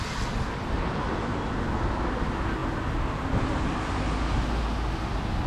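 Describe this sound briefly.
Rainy city street ambience.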